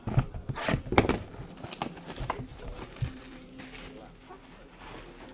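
Trading-card pack wrappers being crinkled and torn open by hand, in scattered short bursts.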